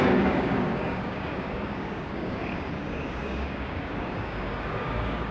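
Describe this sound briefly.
A car passing on the street.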